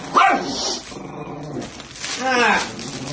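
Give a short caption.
A dog making noises while playing with a plush toy.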